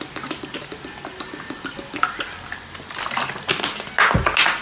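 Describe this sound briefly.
Drinking water from a thin plastic bottle: soft swallowing.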